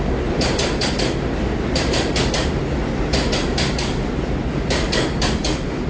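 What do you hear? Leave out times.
New York subway trains on elevated track.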